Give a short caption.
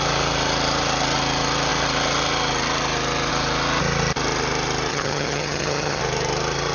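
Small air-cooled petrol engine of a walk-behind power weeder running steadily under load while the tiller and its ridger attachment work through dry soil.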